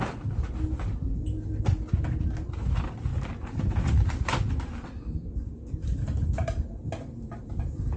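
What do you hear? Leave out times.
Paper gift bags and packaged craft items rustling and crinkling as they are handled and packed, with frequent sharp taps and clicks.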